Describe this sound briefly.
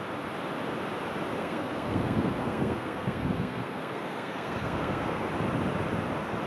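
Sea surf breaking on the shore, a noisy, steady rush, with wind on the microphone.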